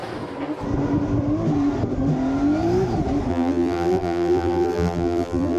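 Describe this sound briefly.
Nissan S14 Silvia drift car's RB25 NEO turbocharged straight-six revving up and down over and over as it drifts, with tires squealing and spinning.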